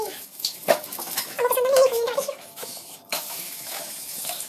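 A spoon scraping and tapping on a flat griddle (tawa) while ghee is spread over a paratha, with a light sizzle of the frying bread and a few sharp clicks of metal on metal.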